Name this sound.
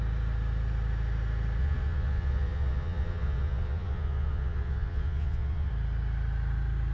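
forklift engine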